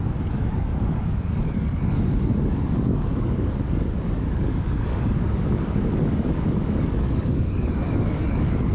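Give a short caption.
Steady rumble of a car driving down a mountain road: engine, tyre and wind noise. A faint, high, wavering whistle comes and goes over it.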